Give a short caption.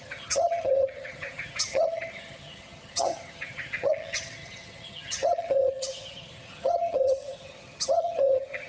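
Common cuckoo calling its two-note "cuck-oo".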